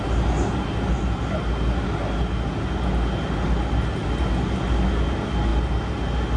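Keikyu 1000 series electric train (Toshiba IGBT-VVVF set 1409) running at a steady speed, heard from inside the passenger car: a loud, steady rumble of the wheels on the rails with a faint steady high tone above it.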